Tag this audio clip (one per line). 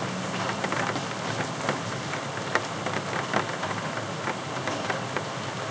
ambiance
ambient
calm
field-recording
gentle
night
NYC
quiet
Rain
relaxing
weather